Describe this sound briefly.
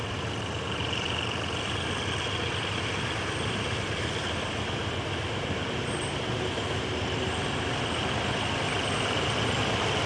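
GE diesel-electric locomotive's engine running as it pulls a passenger train away from a station, slowly getting louder as it draws near.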